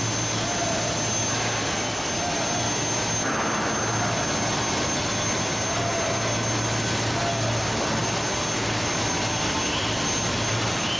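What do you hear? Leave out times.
Okuma MCV-AII double-column CNC gantry mill running as its table travels under the gantry: a loud, steady rush of machine noise with a thin high whine.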